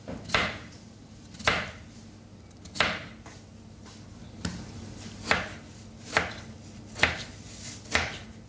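Grooved crinkle-cut knife slicing a raw potato into rounds on a plastic cutting board. Each cut ends in a knock on the board, about eight cuts roughly a second apart.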